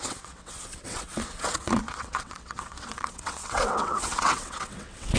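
Stack of folded paper journal signatures rustling and crinkling as the pages are handled and leafed through by hand, with a louder knock near the end.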